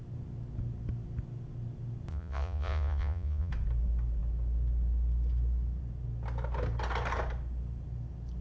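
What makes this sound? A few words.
food handling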